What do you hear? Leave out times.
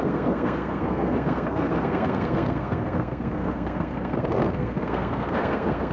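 Riding in a moving vehicle: a steady low engine hum under wind buffeting the phone's microphone, with indistinct voices in the background.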